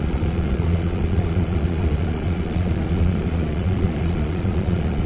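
Ford Fiesta engine idling with the car standing still: a steady low hum with a droning tone.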